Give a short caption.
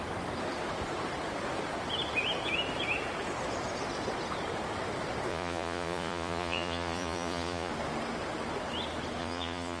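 Natural outdoor ambience: a steady background hiss with a few short bird chirps.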